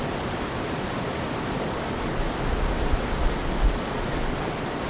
Sikorskiego, Gorzów Wielkopolski, Polska - Former Venice Cefe.
Old water dam near the former Venice cafe.
23 April 2020, ~16:00